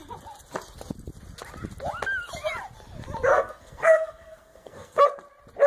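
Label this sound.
dog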